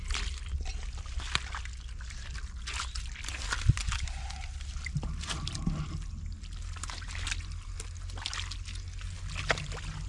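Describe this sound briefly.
Shallow water in a drained-down wetland pool being splashed and sloshed, with trickling and pouring water, in many short irregular splashes over a steady low rumble.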